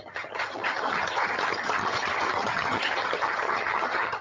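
Audience applauding: many hands clapping, building up over the first second and then holding steady.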